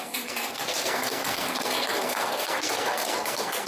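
Applause from a classroom of schoolchildren: many hands clapping in a dense, irregular patter that dies away near the end.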